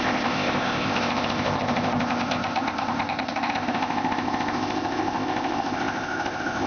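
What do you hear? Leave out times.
Diesel engines and hydraulics of large tracked excavators, a Cat 385BL and a Komatsu, running steadily under load while digging.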